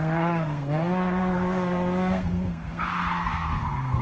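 Renault Megane rally car's engine revving hard at high rpm, dipping briefly about a second in and then pulling again. About three seconds in its tyres squeal on the paving while the engine note falls.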